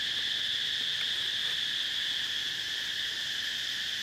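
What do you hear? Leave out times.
Steady, shrill insect chorus droning without a break in two high pitches.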